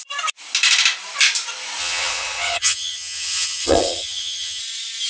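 A few short scratches and knocks, then an electric miter saw running and cutting through a hardwood handrail, a steady high whir with a low thump about three and a half seconds in.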